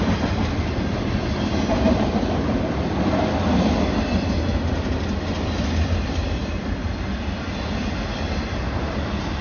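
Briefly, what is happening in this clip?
Freight train of autorack cars rolling past, a continuous rumble with wheels clattering over the rail joints.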